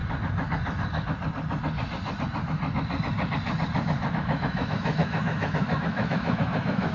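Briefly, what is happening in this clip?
SECR H Class 0-4-4 tank engine No. 263 approaching under steam.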